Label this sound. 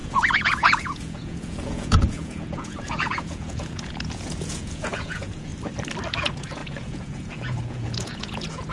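goose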